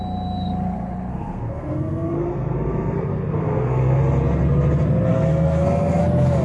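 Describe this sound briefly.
Iveco Cursor 8 CNG engine and Voith D854.5 automatic gearbox of a Solaris Urbino 12 city bus accelerating, heard from inside the passenger cabin.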